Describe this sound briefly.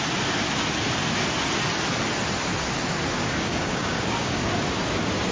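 Large waterfall cascading down rock ledges in several streams: a steady, even rush of water.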